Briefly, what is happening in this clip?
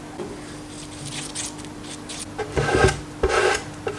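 A hand tool scrapes and rubs across a hard surface in a few short strokes.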